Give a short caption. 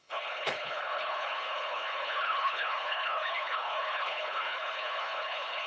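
Another operator's voice answering a radio check over AM CB, coming out of the Realistic TRC-474's speaker: a thin, hissy, narrow-sounding radio voice under steady static.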